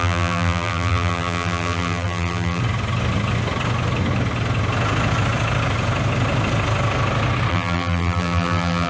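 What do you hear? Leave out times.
Case 580K backhoe's four-cylinder turbo diesel engine running steadily.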